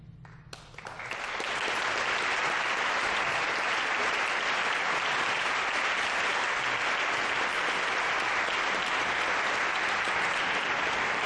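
After a brief hush at the close of an orchestral piece, audience applause breaks out about half a second in and goes on steadily.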